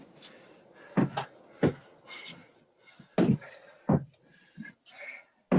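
Feet thudding on the gym floor during reverse lunge knee drives, the thuds coming in pairs about every two seconds as each foot steps back and returns, with short exhales between.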